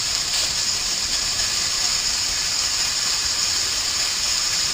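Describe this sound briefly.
Diced streaky bacon sizzling in hot oil in a frying pan.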